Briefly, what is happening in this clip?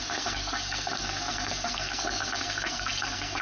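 Sweet flour-dough tikkiyas deep-frying in oil in a karahi over a low flame: a steady, quiet sizzle with constant fine crackling.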